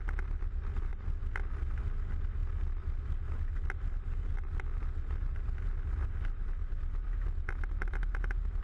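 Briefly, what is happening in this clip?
Light aircraft's piston engine and propeller running at low power while taxiing, heard from inside the cockpit: a steady low drone with scattered light clicks over it.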